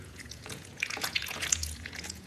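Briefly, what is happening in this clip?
Wet clear glue slime being worked by hand in a glass bowl: a steady run of irregular sticky squelches, clicks and small bubble pops as it is squeezed and stirred.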